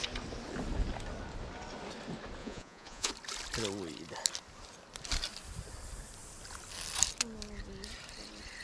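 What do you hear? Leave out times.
Choppy lake water lapping against a small fishing boat's hull, with a low rumble of wind on the microphone and scattered sharp knocks and clicks from gear on the boat's deck.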